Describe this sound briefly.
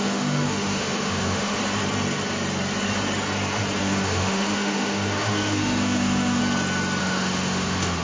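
Hoover Junior 1354A upright vacuum cleaner running steadily on carpet.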